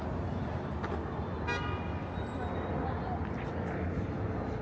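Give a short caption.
Steady street traffic rumbling below.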